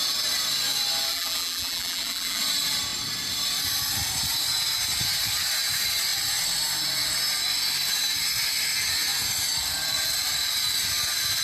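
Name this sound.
machine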